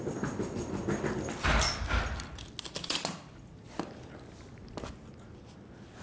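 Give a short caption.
Suitcase wheels rattling and footsteps on a hard floor.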